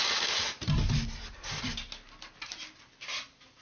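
Styrofoam packing block rubbing and scraping against the foam box insert as it is lifted out, then a dull thump about a second in as it is set down, followed by faint handling sounds.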